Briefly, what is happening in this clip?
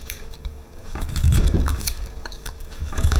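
Carving knife cutting into hard black locust (Robinia pseudoacacia) wood.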